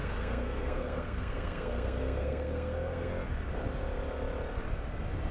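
Harley-Davidson Pan America's V-twin engine accelerating under the rider, its pitch rising three times with drops about one and a half and three and a half seconds in as it shifts up through the gears. Wind rushes over the helmet-camera microphone.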